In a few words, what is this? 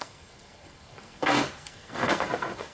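wood chopping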